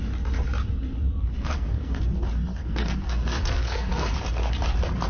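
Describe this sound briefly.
Paper napkin rustling and crinkling as it is handled and wiped around a soup spoon, a dense run of small crackles close to the microphone, over a steady low hum.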